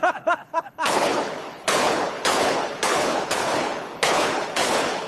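A brief voice sound, then eight shots fired at a steady pace, about one every half to three-quarters of a second, from an Atlas Gunworks Erebus, a compensated 9mm 2011 pistol. Each shot has a short ringing tail.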